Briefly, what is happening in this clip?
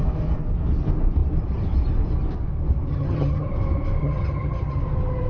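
MTR M-train (Metro-Cammell electric multiple unit) running, heard from inside the car, with a heavy low rumble and clicks from the wheels on the track.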